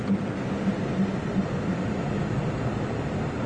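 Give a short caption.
Inside a moving vehicle on an unpaved road: steady engine hum and tyre-and-road rumble.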